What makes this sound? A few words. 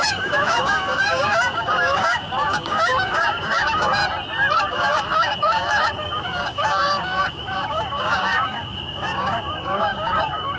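geese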